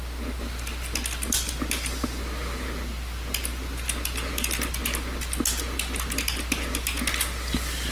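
Computer keyboard typing: a short run of keystrokes, a pause of about a second, then a longer run of keystrokes, all faint. A steady low hum lies underneath.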